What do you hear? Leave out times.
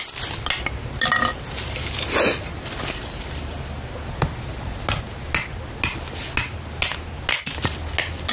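Batoning a short log.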